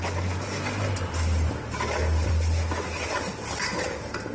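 A spoon scraping and clinking against a metal pan while stirring flour into melted butter for a béchamel roux. A low rumble sits underneath for the first three seconds.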